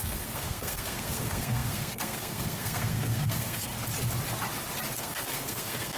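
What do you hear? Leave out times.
Rain falling steadily.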